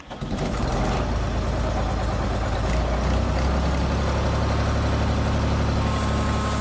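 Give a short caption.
Engine of an old tracked utility machine being started.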